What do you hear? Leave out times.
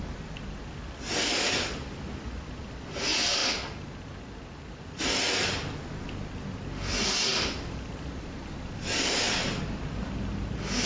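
A woman's forceful breathing during fast standing yoga front bends.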